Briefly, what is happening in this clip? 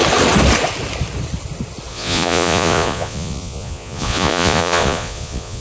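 Small sea waves washing up on a sandy beach.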